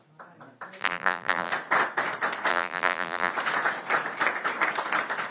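Audience applauding: a few scattered claps that build into steady applause about half a second in, then cut off suddenly near the end.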